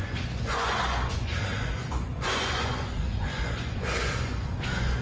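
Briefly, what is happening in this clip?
A man breathing hard after a set of bar and ring muscle ups.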